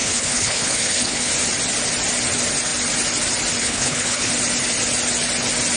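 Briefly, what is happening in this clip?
Vegetable washing and sorting line running steadily: a constant motor hum with one steady low tone under an even hiss of spraying water.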